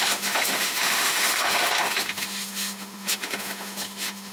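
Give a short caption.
Sail fabric being handled and worked on a wooden workbench: stretches of cloth rustling and sliding.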